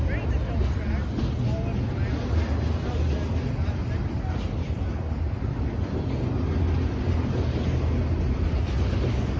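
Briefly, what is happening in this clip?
Norfolk Southern double-stack intermodal freight train rolling past close by: a loud, steady rumble of steel wheels on rail as the container well cars go by.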